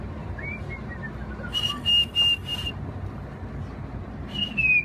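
A person whistling loudly. A faint falling whistle comes first, then a high held note broken into several short blasts, then a second falling whistle near the end, over a steady low rumble.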